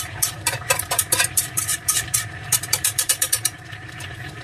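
Wire whisk scraping and tapping against the inside of a frying pan in quick, light clicks as the last of a cream sauce is scraped out. The clicks stop near the end, with a steady low hum underneath.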